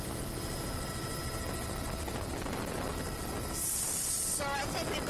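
Helicopter noise: a steady, loud low rumble from the rotor and engine. A short burst of high hiss comes about three and a half seconds in.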